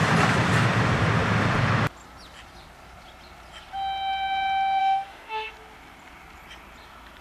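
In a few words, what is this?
train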